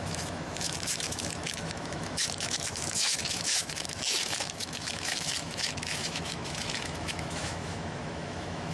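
Foil wrapper of a 2011 Prestige football card pack crinkling and crackling as it is torn open, a dense run of crackles that swells in the middle and dies away near the end.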